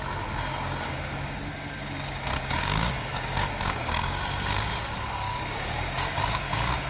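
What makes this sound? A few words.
tractor engine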